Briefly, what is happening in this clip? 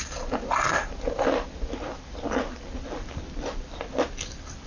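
A person biting into flaky laminated pastry and chewing it.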